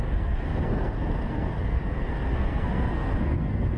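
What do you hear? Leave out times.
Steady, loud wind noise on a helmet-mounted camera's microphone as a skydiver flies under an open parachute canopy.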